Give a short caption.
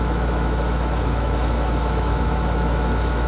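A steady machine hum with a deep low drone and a couple of thin, steady whining tones, unchanging throughout.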